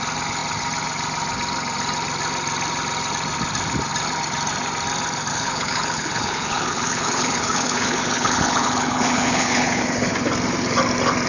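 Kubota compact tractor's diesel engine running steadily while it pulls a potato planter through the field. A brief rush of noise about nine and a half seconds in.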